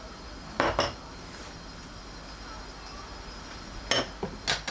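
A metal spoon and ceramic bowls clinking as they are handled on a counter: two quick clinks about a second in, then a few more in quick succession near the end.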